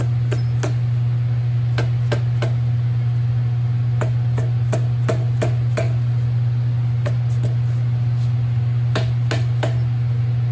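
Dead blow mallet tapping the cast hand wheel of a Champion Blower & Forge 20-inch camel back drill press to drive it off its shaft: sharp knocks in short runs of two to six, about three a second. A steady low hum runs underneath.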